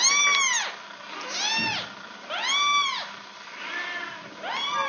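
Very young kittens mewing: about five high-pitched mews, each rising and then falling in pitch, the first the loudest.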